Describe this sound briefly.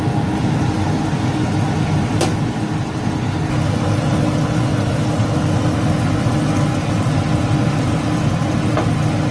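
Beef stew boiling hard in a pan under a steady low hum, with a few light clicks of a wooden spatula against the pan.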